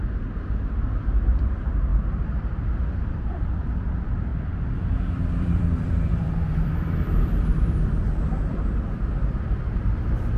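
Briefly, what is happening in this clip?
City street traffic: a steady rumble of cars and other road vehicles passing.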